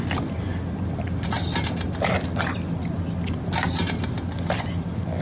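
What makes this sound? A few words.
water fountain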